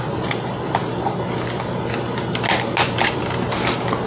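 Scissors snipping at toy packaging: a few sharp clicks, the two loudest close together about three seconds in.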